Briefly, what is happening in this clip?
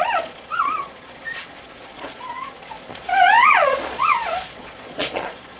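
Three-day-old rough collie puppies squeaking and whimpering while they suckle, with soft sucking clicks between the cries.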